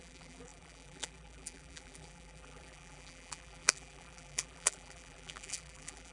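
Eggshells being cracked with a knife blade: a scatter of sharp ticks at uneven intervals, some much louder than others.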